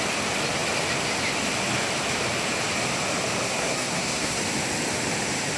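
Waterfall cascading over smooth granite slabs into a shallow pool: a steady, even rush of water that does not let up.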